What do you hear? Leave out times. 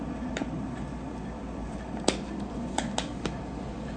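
Small plastic and diecast metal model-car parts clicking and tapping as they are handled and fitted together, about seven sharp clicks scattered through.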